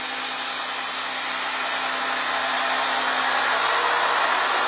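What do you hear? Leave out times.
Red regional trains passing close by on the track and moving off.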